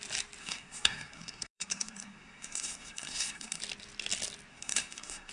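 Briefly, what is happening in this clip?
Fork and spoon breaking through the crisp puff-pastry crust of a chicken pot pie: scattered crackles and crunches as the flaky pastry cracks apart.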